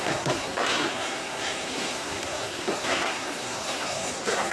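Hawker stall kitchen: a steady background din with scattered knocks and clinks of cooking utensils.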